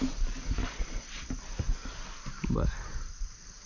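Footsteps on sawdust-covered ground, a string of irregular soft thuds, with insects chirring steadily in the background.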